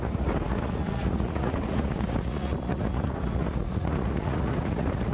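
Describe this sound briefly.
Multirotor drone's motors and propellers running steadily, heard from the camera it carries: a loud, even, low hum with wind rushing over the microphone.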